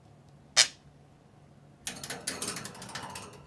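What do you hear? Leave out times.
Budgerigars chattering and warbling in bursts of rapid chirps, with two short, clear whistled notes and a couple of sharp clicks.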